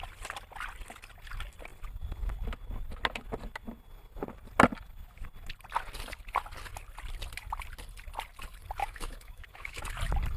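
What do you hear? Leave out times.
Water sloshing and splashing as a toy sand dump truck is washed.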